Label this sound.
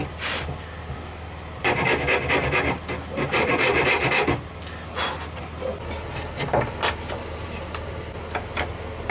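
hand saw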